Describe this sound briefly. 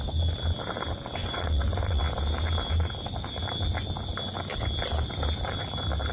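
A steady high-pitched drone on one unchanging tone, with low rumbles coming and going and faint ticks, while tofu and scallions boil in a pot over the camp fire.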